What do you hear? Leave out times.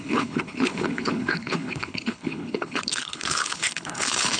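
Close-miked crunching and chewing of a crisp battered Korean vegetable fritter (yachae twigim) coated in tteokbokki sauce.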